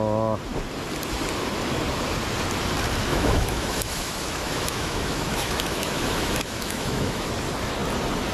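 Rough sea surging and washing against the rocks at the foot of a cliff, a steady rush of waves and current, with wind noise on the microphone.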